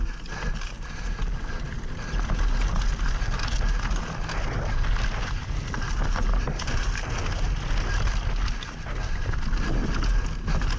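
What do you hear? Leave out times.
Merida eONE SIXTY 900E electric mountain bike ridden fast over a dirt singletrack: a constant low rumble of wind buffeting the microphone and tyres on the dirt, with frequent knocks and rattles of the bike over bumps.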